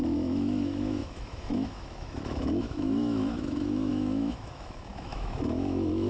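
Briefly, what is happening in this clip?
2015 Beta 250RR two-stroke dirt bike engine being ridden hard, its pitch rising and falling constantly as the throttle is worked.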